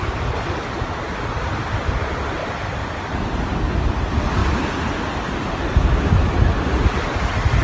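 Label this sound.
ocean waves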